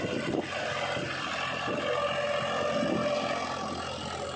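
Powertrac 434 DS tractor's diesel engine running steadily under load as it pulls a trolley heaped with mud.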